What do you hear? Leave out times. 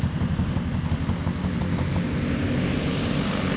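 A pack of small race karts with single-cylinder clone engines running together, a continuous engine buzz.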